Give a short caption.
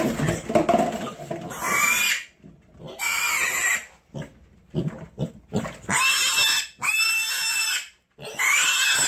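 Mini piglet squealing over and over.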